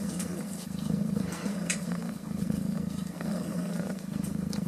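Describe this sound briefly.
A domestic mother cat purring continuously, a low steady purr while she lies nursing her kittens.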